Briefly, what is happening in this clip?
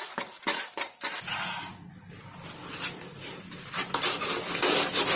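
Hands working XPS foam (Depron) model-plane parts and small plastic control-surface hinges: intermittent foam rubbing and scraping with plastic clicks.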